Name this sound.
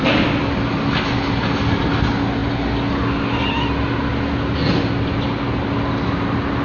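cat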